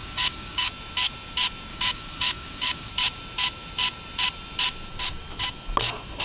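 A DJI Phantom 3 Professional drone beeps in a steady, even run of short beeps, about two and a half a second. This is the sound that its firmware update is in progress. A single sharp click comes about six seconds in.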